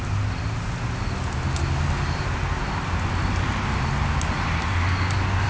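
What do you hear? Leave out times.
Wood fire burning in an open steel fire pit, with scattered sharp pops and crackles from the burning split log over a steady low rumble.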